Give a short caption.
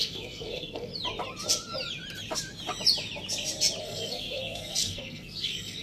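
Young roosters clucking softly while feeding, over a constant chatter of short high chirps.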